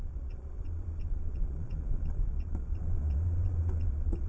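Car's engine and tyres rumbling as heard inside the cabin, as the car pulls away slowly in traffic. Faint regular ticking comes about three times a second.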